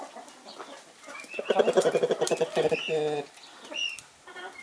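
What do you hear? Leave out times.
A small flock of chickens clucking and calling, with a few longer, louder drawn-out calls.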